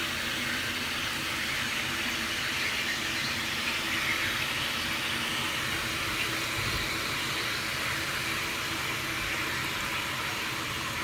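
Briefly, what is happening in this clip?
Handheld shower head running into a filling inflatable baby bathtub.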